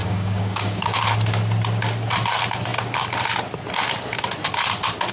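Face-turning octahedron twisty puzzle being turned by hand through a sequence of moves: a quick, irregular run of plastic clicks and clacks as its faces are twisted, over a steady low hum.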